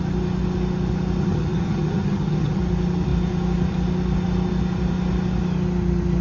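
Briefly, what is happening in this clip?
Small gasoline engine of a trailer-mounted pressure washer running at a steady speed.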